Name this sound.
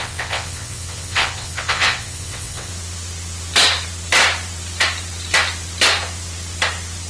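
high chair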